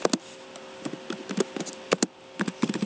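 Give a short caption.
Typing on a computer keyboard: irregular runs of keystroke clicks with short pauses between them, over a steady electrical hum.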